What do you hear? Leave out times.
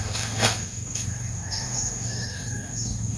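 Outdoor ambience: birds chirping in short bursts a few times, over a low steady rumble and a thin high steady tone.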